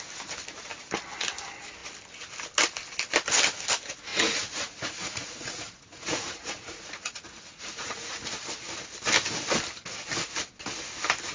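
White plastic packaging crinkling and rustling in the hands as the desoldering station's metal iron stand is unwrapped, in irregular crackling bursts.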